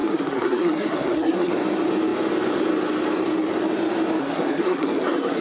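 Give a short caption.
Propane forge burner running with a steady rushing noise and a low hum, heating a Damascus knife blade to quench temperature.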